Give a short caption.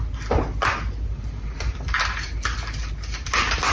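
A small metal root hook raking through the root ball of a ficus ginseng, scratching and crunching through gritty potting soil mixed with lava rock as it loosens it from the roots, in irregular clusters of scrapes and crackles.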